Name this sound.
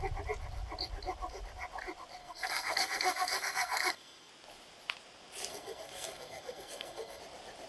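hand saw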